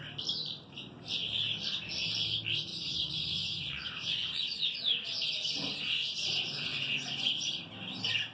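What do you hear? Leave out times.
Many caged birds chirping at once in a dense, continuous high chatter.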